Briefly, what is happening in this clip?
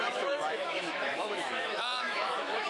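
Speech close to the microphone, over the chatter of a crowd.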